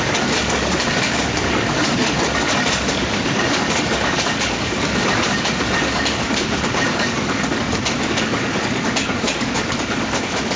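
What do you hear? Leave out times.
Long freight train of oil tank wagons rolling past: a steady rumble with wheels clacking over rail joints. It continues unbroken as the passenger coaches and brake van at the tail go by.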